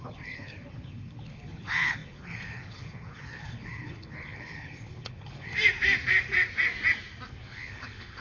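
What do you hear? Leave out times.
Birds calling.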